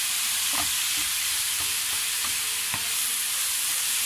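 Chopped onions sizzling in hot mustard oil in a frying pan while a wooden spatula stirs them, with a few faint knocks of the spatula against the pan.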